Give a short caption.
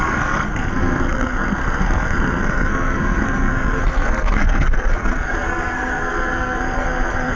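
1992 Aprilia Classic 50 Custom moped's 50 cc two-stroke engine running at cruising speed.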